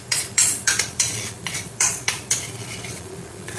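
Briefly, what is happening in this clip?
Metal spoon scraping and clinking against small white ceramic bowls as chili sauce is scraped out and stirred into a dressing.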